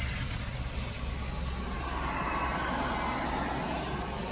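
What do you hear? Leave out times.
Car engine and road noise heard from inside the cabin while riding: a steady low rumble.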